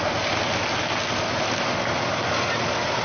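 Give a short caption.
1964 Pontiac Bonneville hearse's V8 engine running at low speed as the car rolls slowly across the yard, with a few sharp clicks on top.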